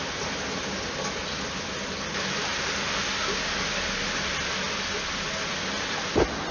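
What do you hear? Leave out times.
Steady rain hiss during a thunderstorm.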